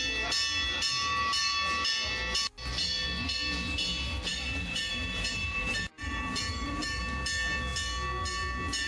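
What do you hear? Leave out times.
Chinese temple ritual percussion.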